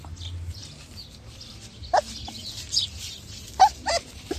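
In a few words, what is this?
puppy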